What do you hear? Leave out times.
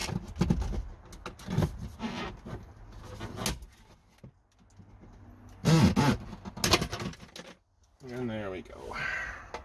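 Plastic centre dash trim and the screws behind it being worked loose by hand. Irregular clicks, knocks and rattles of trim and hand tools, with a few louder knocks scattered through.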